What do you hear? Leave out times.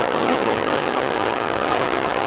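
Air Canada Boeing 777's GE90 engines roaring in reverse thrust during the landing rollout.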